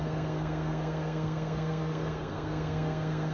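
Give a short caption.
Aprilia SR50 scooter's two-stroke engine running under way at a steady cruising speed, with wind and road rush.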